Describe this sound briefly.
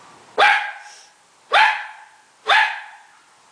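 Italian greyhound barking over and over.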